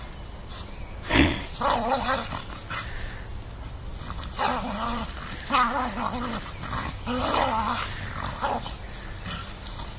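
Two terriers, a soft-coated wheaten and a Kerry blue, play-fighting, with a string of short wavering growls. There is one sharp loud sound about a second in, and dry leaves crackle underneath.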